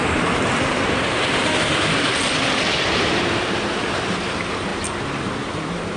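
Sea waves breaking and washing over shore rocks. The surf swells about two and a half seconds in and then eases off.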